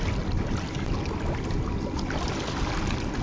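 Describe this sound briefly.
Water sloshing and trickling against the side of a boat over a steady low rumble, with a few faint knocks.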